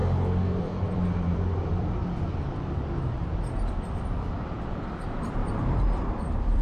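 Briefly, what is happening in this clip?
Town street traffic.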